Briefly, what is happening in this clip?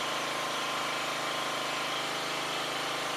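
4 hp Briggs & Stratton single-cylinder engine driving a Wincharger 1,500-watt generator, running steadily at its governed speed with no change in pitch or loudness.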